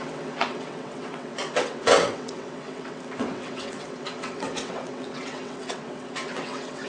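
Soft, scattered taps and small clicks of roasted sweet potatoes being peeled by hand, their skins pulled away and dropped on a plastic cutting mat, with one louder tap about two seconds in. A faint steady hum runs underneath.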